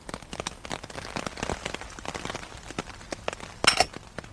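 Rain pattering on the tent fabric as irregular drops and ticks, with a brief louder rustle of handling about four seconds in.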